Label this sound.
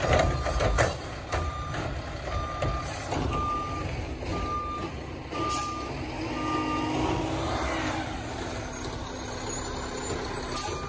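garbage truck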